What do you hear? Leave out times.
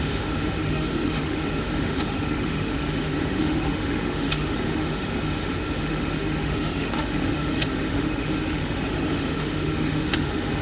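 Steady mechanical hum filling the room, with faint, occasional clicks as Magic: The Gathering cards are slid off a stack by hand and laid on a pile.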